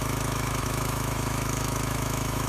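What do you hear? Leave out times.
179cc LCT single-cylinder OHV four-stroke engine, fitted with 1.3:1 ratio rocker arms, running steadily at an even speed.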